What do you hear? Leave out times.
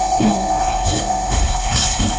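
A steady rush of noise.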